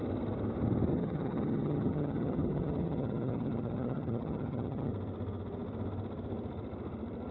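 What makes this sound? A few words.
ATV engine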